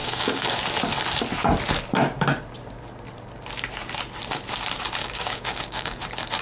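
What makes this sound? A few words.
paper packaging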